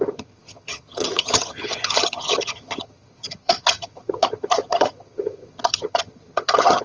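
Takeaway food packaging being handled and opened: paper rustling for a couple of seconds, then a run of sharp crackles and clicks.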